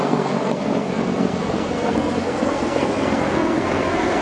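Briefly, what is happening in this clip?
US Marine Corps CH-53 heavy-lift helicopter flying past, its rotor and engines running steadily.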